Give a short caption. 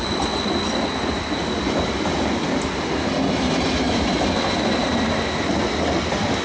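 A Vy multiple-unit passenger train running past close by, its wheels rumbling on the rails with scattered clicks and a thin steady high whine.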